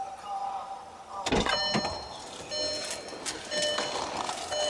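Inside a car, a heavy thump about a second in, like a car door shutting, followed by a run of short high-pitched tones.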